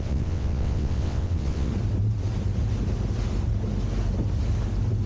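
Fairline Targa 38 motor cruiser under way: a steady engine drone with water rushing off the hull and wind buffeting the microphone.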